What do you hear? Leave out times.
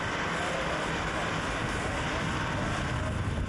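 Light biplane's Rotax 912 engine and propeller running as the plane taxis on grass.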